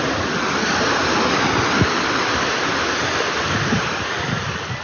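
Sea surf washing up a sandy beach as a steady rush, with wind buffeting the microphone in low, irregular gusts.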